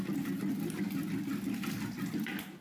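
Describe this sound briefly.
Thick mustard-greens saag being churned with a hand masher in a pot: a continuous wet squelching and sloshing, with scattered short knocks of the masher against the pot.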